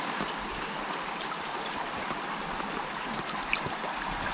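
Steady rush of a flowing stream.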